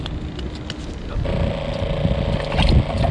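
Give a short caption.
Wind rumbling on the microphone with scattered light clicks.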